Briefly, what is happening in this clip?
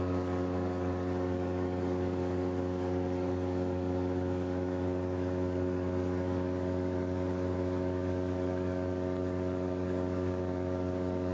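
Titan Tornado light aircraft's engine and propeller droning steadily in flight, heard from inside the cockpit.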